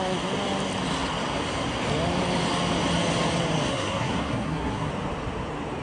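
Electric multiple-unit passenger train running past on the tracks close below: a steady rush of wheel and running noise that eases after about four seconds as the train draws away. A held tone sounds briefly near the start and again for about a second and a half from about two seconds in.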